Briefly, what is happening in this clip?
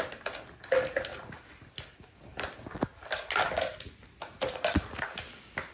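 Plastic balls rolling and rattling around the tracks of a three-tier plastic cat tower as kittens bat at them, in bursts of clatter with short pauses between.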